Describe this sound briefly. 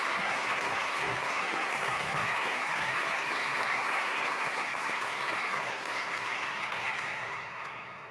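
An audience applauding steadily.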